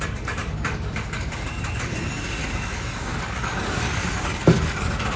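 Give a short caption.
Freight train of open-top gondola cars rolling slowly past.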